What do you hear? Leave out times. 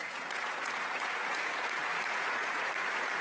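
Audience applauding.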